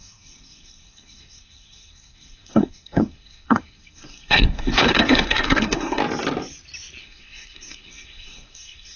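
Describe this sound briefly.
Night insects chirring steadily in a high chorus.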